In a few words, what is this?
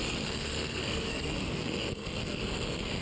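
motorcycle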